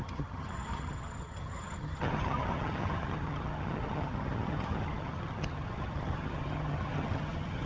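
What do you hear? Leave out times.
Road traffic on a busy city street: a steady rumble of cars and buses.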